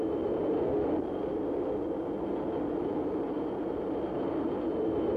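Steady jet engine noise in a fighter cockpit: the English Electric Lightning's two Rolls-Royce Avon turbojets at reduced power in level cruise, a steady rush with a thin high whine above it.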